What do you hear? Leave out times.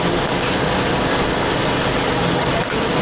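Large wok of instant noodles frying as two metal ladles toss and scrape through them, with a few sharp clinks of ladle on wok. A steady hum runs underneath.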